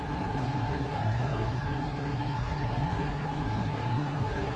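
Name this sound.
snowmobile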